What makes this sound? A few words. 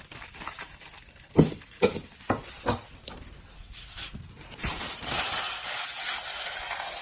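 plastic glove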